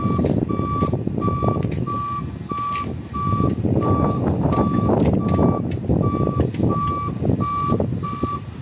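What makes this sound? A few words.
reversing alarm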